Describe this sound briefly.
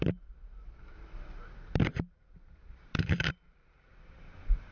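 Off-road 4x4 driving on a rough forest dirt track.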